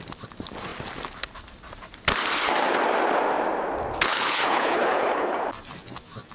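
Two shotgun shots about two seconds apart, each a sharp bang. A loud rushing noise follows the first shot and cuts off suddenly about a second and a half after the second.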